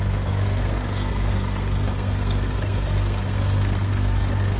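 A vehicle engine idling steadily, a low even hum.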